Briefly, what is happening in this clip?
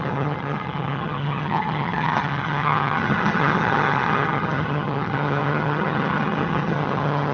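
A car's engine and road noise, heard from inside the cabin while the car is driven in a chase.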